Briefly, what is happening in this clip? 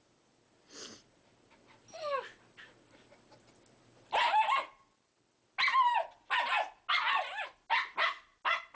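Shiba Inus play-barking.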